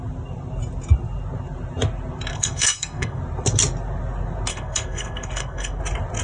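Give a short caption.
Small brass parts and steel screws of a Stirling engine model kit being handled and screwed together: light metallic clicking and fast runs of ticks as screws turn into brass standoff pillars.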